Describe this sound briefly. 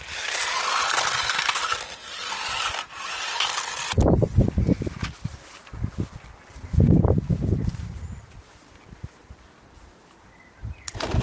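Toy RC car's small electric motor whirring as it drives and jumps, with a few sharp knocks and some heavy low thumps.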